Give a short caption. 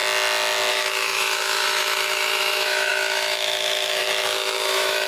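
Electric dog grooming clipper running with a steady buzz while shaving down a dog's leg and foot.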